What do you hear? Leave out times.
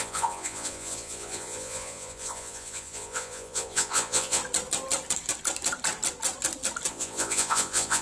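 Wire balloon whisk beating a runny egg-and-yogurt batter by hand in a ceramic bowl.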